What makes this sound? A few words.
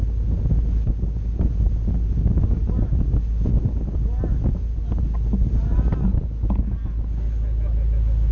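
boat engine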